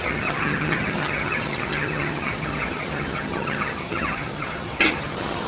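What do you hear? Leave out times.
Dry leaves and clothing rustling as someone shifts and leans over leaf litter, over a steady rushing noise.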